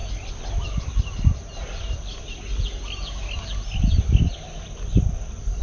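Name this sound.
birds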